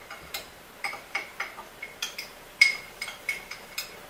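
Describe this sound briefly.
Small spoon clinking against a ceramic bowl while stirring a sauce: a run of light, irregular clinks, with a few louder ones.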